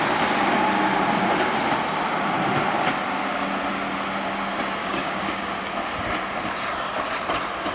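Light-rail tram running along its tracks and pulling away, its rolling noise slowly fading, with a steady motor hum and a couple of sharp clicks from the wheels on the rails.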